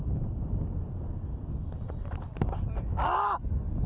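Wind buffeting an open-air camera microphone in a steady low rumble, with a few sharp knocks past the middle and one short, loud pitched call about three seconds in.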